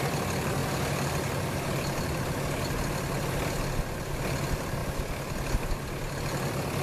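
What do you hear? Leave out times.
Freightliner M2 106 truck's diesel engine idling steadily, heard up close in the open engine bay.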